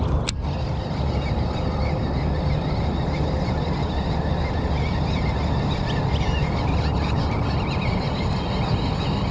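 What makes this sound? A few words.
outdoor ambience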